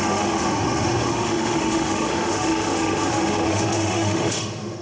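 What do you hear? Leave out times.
Electric meat grinder's motor running steadily while it pushes ground chocolate through the plate.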